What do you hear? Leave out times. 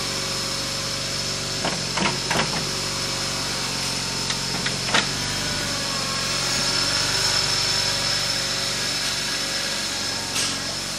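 Bobcat 440B skid-steer loader's small engine running steadily as the machine drives and works its bucket.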